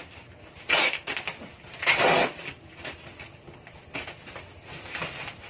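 Packing tape being ripped and peeled off a cardboard box, in a few short rasping tears, the longest and loudest about two seconds in.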